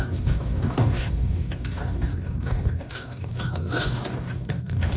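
English bull terrier eating from a stainless-steel bowl: irregular small clicks and chewing noises as her mouth works at the food and knocks against the metal.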